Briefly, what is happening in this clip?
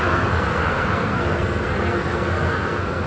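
Steady outdoor background noise with a strong low rumble, with a few faint brief tones in it.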